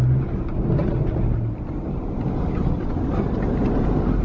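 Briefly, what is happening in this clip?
Cab noise inside a Holden RC Colorado ute driving a rough dirt track: a steady low engine and tyre rumble with a constant rattling and knocking from the body and interior as it goes over the bumps.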